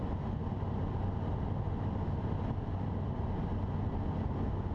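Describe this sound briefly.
Light aircraft's piston engine and propeller running steadily with airflow noise, heard from inside the cockpit.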